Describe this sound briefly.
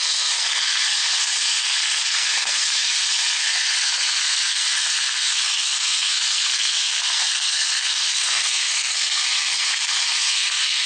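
Food frying in hot oil: a steady, loud sizzle with fine crackling.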